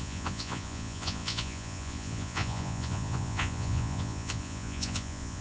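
African grey parrot's beak picking at and tearing a foam floor mat, giving irregular sharp clicks.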